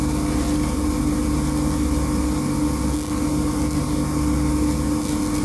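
Steady low hum with a constant pitched drone and no distinct events: background electrical or motor room tone.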